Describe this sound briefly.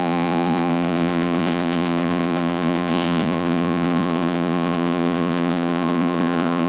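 N700A Shinkansen train standing at the platform.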